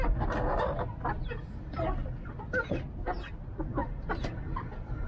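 A small mixed flock of hens clucking, a run of short, scattered calls, while they peck at greens on the ground.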